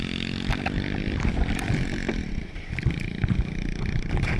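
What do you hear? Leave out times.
Plastic sled scraping and bumping over snow as it is towed, with a pit bike's small engine running ahead.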